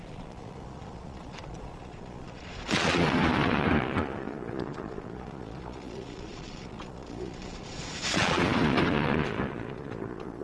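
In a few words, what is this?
firecracker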